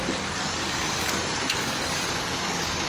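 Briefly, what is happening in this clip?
Three-side bottle labeling machine running with a steady mechanical whir, glass bottles clinking against each other and the rails now and then as they ride the conveyor.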